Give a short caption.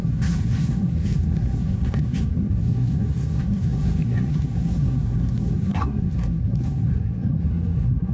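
A steady low rumble, with a few faint rustles and scrapes as a sofa's back cushion, with its fabric backing and plastic wrap, is handled and pushed into its slot.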